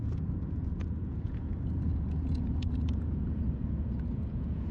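Flowing river water making a steady low rumble, with scattered small splashes and clicks.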